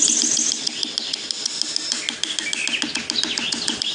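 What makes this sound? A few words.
hammer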